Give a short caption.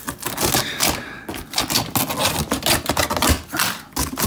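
Packing tape on a cardboard box being slit with a key and torn open, a dense irregular run of scraping, crackling and clicking.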